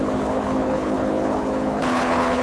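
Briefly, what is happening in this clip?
Airboat's engine and air propeller running steadily as the boat travels across the marsh, a loud, even drone.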